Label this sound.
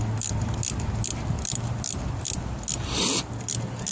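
ratchet wrench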